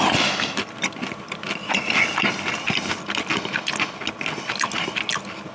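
Close-up chewing of a mouthful of Maggi noodles and popcorn chicken: irregular soft mouth clicks and smacks, with a sharp click right at the start as the fork leaves the mouth and a light fork scrape in the paper cup near the end.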